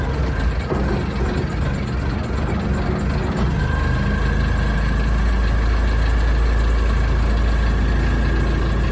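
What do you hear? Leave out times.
Rough terrain forklift's diesel engine running steadily with a steady high whine over it.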